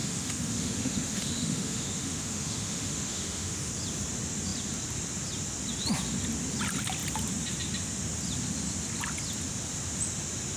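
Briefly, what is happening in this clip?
Shallow river water sloshing and dripping around a wader's hands and legs as a stake is worked into the riverbed, under a steady high insect drone.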